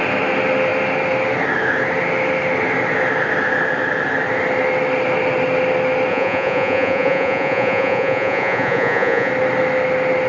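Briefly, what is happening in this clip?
Aerial tramway drive machinery running.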